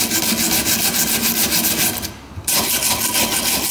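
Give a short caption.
A stiff bristle brush scrubbing the rusty metal bread-cutter frame under running tap water, in fast, even strokes.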